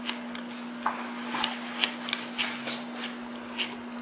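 Scattered small clicks and rubbing sounds of someone eating and handling things at a table, thickest around the middle, over a steady low hum.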